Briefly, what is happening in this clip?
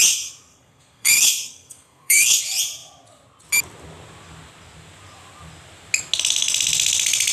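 Lovebird calling.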